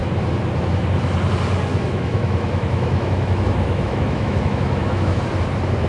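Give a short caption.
Cummins ISL9 inline-six diesel and road noise of a NABI 40-SFW transit bus heard from inside the cabin.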